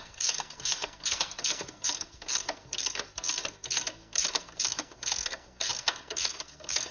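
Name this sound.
ratchet wrench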